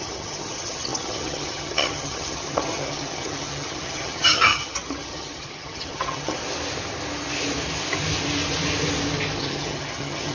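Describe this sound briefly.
Chopped onions, tomatoes, green chillies and curry leaves sizzling in hot oil in a pan while a spatula stirs them.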